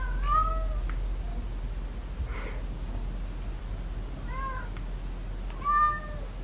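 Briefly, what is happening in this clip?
Domestic cat meowing in short calls that rise and fall in pitch.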